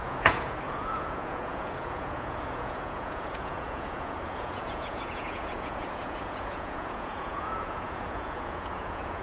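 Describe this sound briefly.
Outdoor bird ambience.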